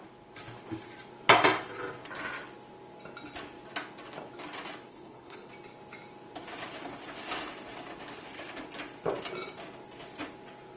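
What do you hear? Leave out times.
Hard plastic knocks and clatter of food-dehydrator trays being stacked.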